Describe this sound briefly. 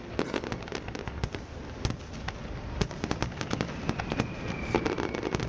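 Aerial fireworks display: a dense, continuous barrage of crackling and booming shell bursts, with a few faint falling whistles.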